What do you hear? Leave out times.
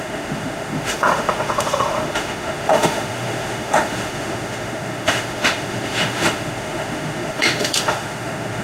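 Crockery and metal kitchenware clinking and knocking as dishes and bowls are handled, about a dozen separate knocks over a steady hum.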